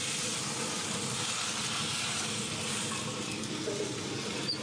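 Thick bone-in ribeye (cowboy steak) searing over open flames on very hot grill grates, a steady sizzle with a low hum underneath.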